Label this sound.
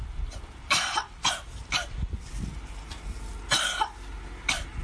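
mouth sounds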